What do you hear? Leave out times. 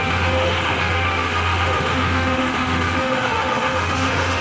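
L&T Komatsu PC200 hydraulic excavator's six-cylinder diesel engine running steadily while the machine digs, with a steady whine over the engine note and a few short knocks from the digging.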